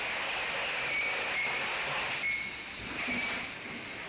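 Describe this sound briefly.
Automatic carton packing and tape-sealing line running.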